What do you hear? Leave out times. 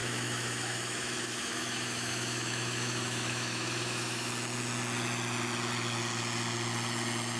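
Farm tractor's diesel engine working under heavy load as it pulls a weight-transfer sled, a loud drone holding a steady pitch.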